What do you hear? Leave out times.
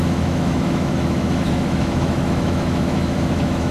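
Cummins ISBe5-225B six-cylinder diesel engine of an Alexander Dennis Enviro200 Dart bus running with a steady, unchanging note.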